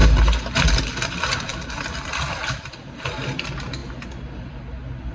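Aluminium foil and paper sandwich wrapper crinkling and crackling as the sandwich is handled, with a dull bump just after the start. The crackling thins out about three and a half seconds in.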